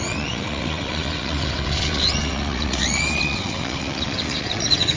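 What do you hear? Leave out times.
Wind blowing on the microphone outdoors, with birds calling over it.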